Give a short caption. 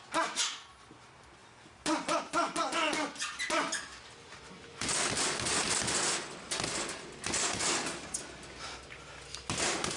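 Boxing gloves hitting heavy punching bags in quick flurries of sharp slaps. The combinations are broken by short pauses.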